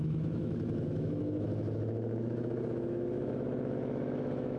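Ford Mustang GT's 5.0 V8, with Kooks long-tube headers, high-flow cats, an X-pipe and no resonator or muffler, idling loudly with a steady, slightly uneven exhaust note.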